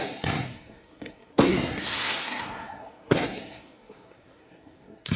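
Aerial fireworks going off in a string of sharp bangs. The loudest comes about one and a half seconds in and is followed by about a second of crackling hiss as the shell's sparks spread. Two more bangs go off in quick succession near the end.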